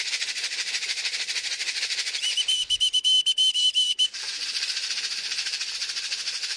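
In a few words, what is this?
rattle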